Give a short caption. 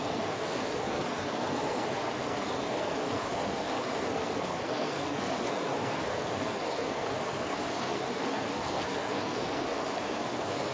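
Mountain stream running over rocks, a steady rushing.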